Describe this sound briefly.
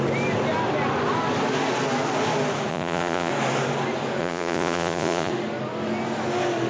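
A pack of IMCA Sport Mod dirt-track race cars running laps, their V8 engines at racing speed blending into one loud, steady drone that swells and fades slightly as cars pass.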